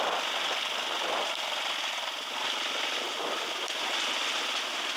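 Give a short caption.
Dirt bike riding down a rocky trail: a steady rushing noise of the ride with sharp clicks and knocks scattered throughout as it rolls over loose rocks.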